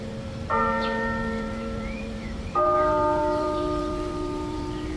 Stary Sącz, St. Clara of Assisi Cloister
bells at St. Clara of Assisi Cloister